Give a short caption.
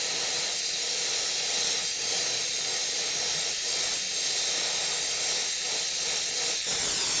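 Glassworking hand torch hissing steadily as its flame heats the borosilicate glass around a broken bong joint being repaired.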